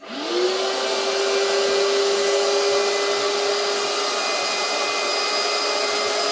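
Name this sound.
air pump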